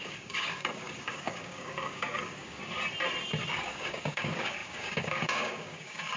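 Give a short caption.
Onions frying in oil in a large metal biryani pot, a continuous sizzle, while a big flat metal ladle stirs them, scraping and knocking against the pot at an irregular pace.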